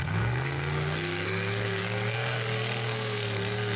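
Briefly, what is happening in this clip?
Chevy mud truck's engine running through open upright headers, revved hard while the truck churns through a mud pit.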